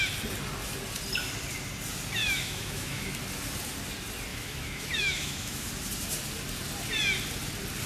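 Monkey squeaking: about five short, high calls, each falling in pitch, over a steady low rumble.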